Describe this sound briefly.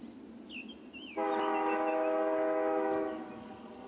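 Air horn of Canadian Pacific 6223, an ex-Soo Line SD60 diesel locomotive, sounding as it approaches.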